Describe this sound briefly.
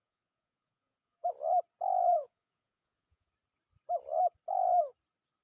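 Spotted dove cooing its call to rivals, as a decoy bird luring other doves.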